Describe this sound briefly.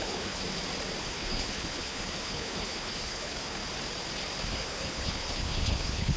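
Heavy cyclone rain pouring steadily, a constant hiss.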